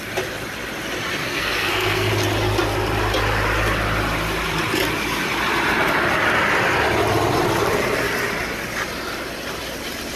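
Road traffic: a vehicle passes, swelling and fading, then a second one passes a few seconds later, with a few light clicks in between.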